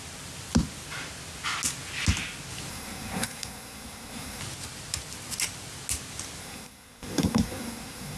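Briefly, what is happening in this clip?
Sharp clicks and taps of small interlocking plastic building pieces being handled and set down, about seven of them, irregularly spaced, with two brief drops to dead silence.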